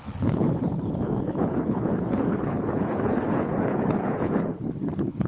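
Wind buffeting the camera microphone: a steady rush of noise that eases off near the end, where a few short knocks are heard.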